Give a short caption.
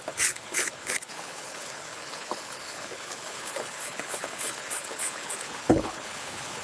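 A hand-held marking blade scratching short strokes into a log's surface, scoring layout lines.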